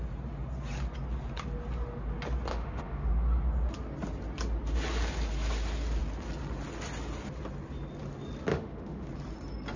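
Plastic packaging rustling and crinkling as products are unboxed by hand, with scattered small clicks and taps and a longer rustle about halfway through as an air-cushion bag is pulled out. One sharp knock stands out near the end.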